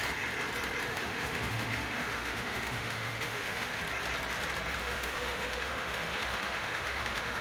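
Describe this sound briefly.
Model train running on its track, a steady rumble and clatter of wheels on rail.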